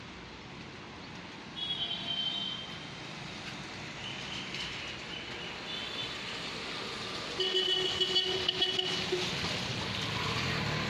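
Street traffic noise with vehicle horns sounding, briefly about one and a half seconds in and for a second or two around seven and a half seconds in.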